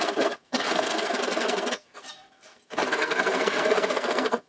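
Handsaw cutting through plywood to finish off a corner where a track-saw cut stopped short. Quick, even back-and-forth strokes come in runs, with a pause of about a second partway through.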